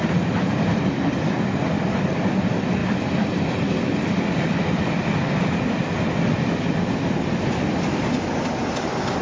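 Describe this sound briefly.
Vintage passenger coaches behind a steam locomotive rolling past on a curve.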